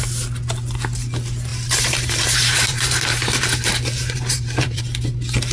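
Clear plastic binder pouches and paper bills rustling and crinkling as they are handled, with a few light clicks of plastic, loudest and busiest about one and a half to three seconds in.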